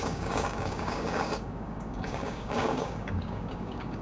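Slurping a mouthful of boiled instant cup noodles: two long slurps, the second starting about two seconds in and shorter than the first.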